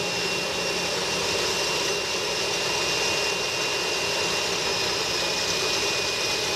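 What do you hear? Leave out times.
Twin rear-mounted turbofans of an Embraer ERJ regional jet at taxi power.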